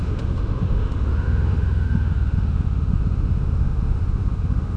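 Honda Deauville V-twin motorcycle running steadily while under way, with a heavy wind rush over the microphone.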